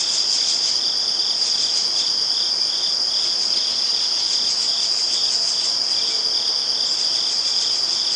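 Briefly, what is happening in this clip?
Insects chorusing in the woods: a steady high-pitched trill with a lower, evenly pulsing chirp beneath it, unchanging throughout.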